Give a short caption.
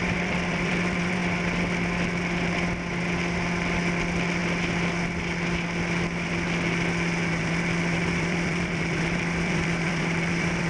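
Vehicle engine running at a steady speed, a constant-pitched hum under a steady rushing noise.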